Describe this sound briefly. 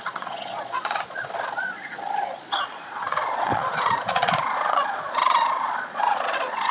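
A flock of sandhill cranes calling, many overlapping rolling calls.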